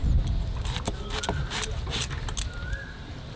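Raw jackfruit being sliced on a boti, the Bengali fixed curved blade: a series of short, crisp cutting and knocking strokes as pieces are pushed through the blade.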